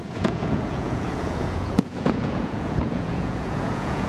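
Aerial firework shells bursting: about five sharp bangs, two close together near the start, the loudest about two seconds in, over a steady background of noise.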